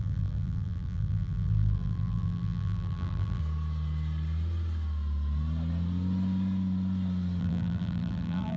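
Jeep Wrangler Rubicon's V6 engine pulling steadily at low revs as it crawls through a rutted mud hole, the note rising a little past the middle. Near the end it revs up and down in a couple of quick throttle blips.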